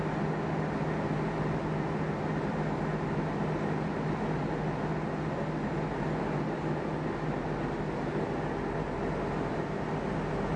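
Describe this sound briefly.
Ship's diesel main engines running steadily in the engine room: a loud, even drone with a steady low hum that does not change.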